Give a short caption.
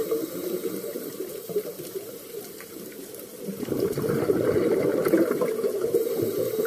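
A scuba diver's exhaled bubbles from the regulator, heard underwater.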